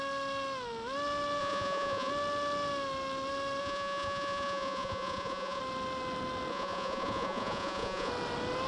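Electric motor and pusher propeller of an F-27 Stryker flying wing, heard from its onboard camera, whining at steady throttle over a rush of wind noise. The pitch dips briefly about half a second in and again a little over one and a half seconds in, then rises near the end as the throttle is opened.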